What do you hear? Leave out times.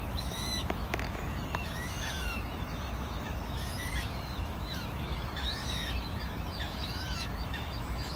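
Small songbirds singing and calling: many short chirps and whistles, one after another, over a steady low rumble.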